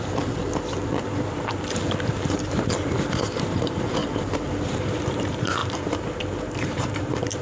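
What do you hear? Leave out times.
A person eating close to a clip-on microphone.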